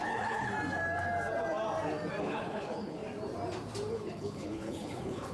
Rahba Kedima, Medina, Marrakesch - animal market
loads of chickens and roosters, strong smell and sound. not totally sure about the location though... it's difficult to navigate and remember landmarks in the dense Medina.
(Sony D50, OKM2)
Marrakesh, Morocco